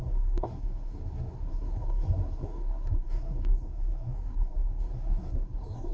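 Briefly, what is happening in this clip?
Steady low rumble of wind buffeting and wheels rolling over pavement, picked up by a camera mounted on a moving ride, with scattered faint clicks and knocks.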